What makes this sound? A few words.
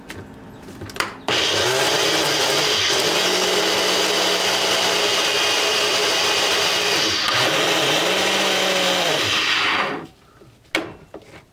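blender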